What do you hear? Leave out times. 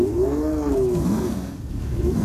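Classic racing car engines running loudly.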